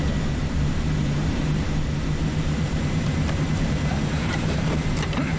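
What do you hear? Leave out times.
Steady low drone of a jet airliner in flight, heard from inside its cargo hold, with a few light clicks.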